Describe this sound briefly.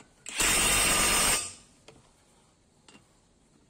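Cordless impact wrench running in two bursts as it tightens a car wheel's lug nuts.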